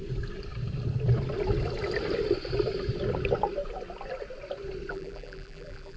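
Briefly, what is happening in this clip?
Muffled underwater sound picked up through a camera's waterproof housing: a low water rumble with a steady low hum and scattered faint crackles.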